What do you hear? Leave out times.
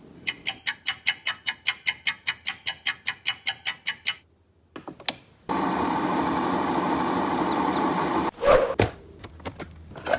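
A series of short kitchen sounds from making iced coffee with a single-serve coffee maker.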